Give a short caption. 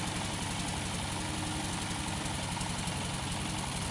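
Ford 8N tractor's four-cylinder flathead petrol engine running steadily at low speed while the tractor is manoeuvred.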